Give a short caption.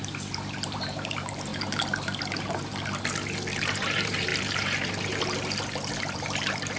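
Aquarium water trickling and bubbling from the tank's filter or air outlet, a continuous splashing with small bubbly clicks over a steady low hum.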